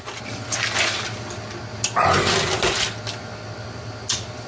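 Close-miked mouth sounds of a man chewing canned Vienna sausages with his mouth closed: faint wet smacking and a few sharp clicks, with a heavier breath about two seconds in.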